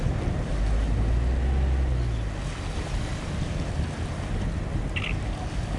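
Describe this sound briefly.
Wind rumbling on the camcorder microphone over a steady waterfront background.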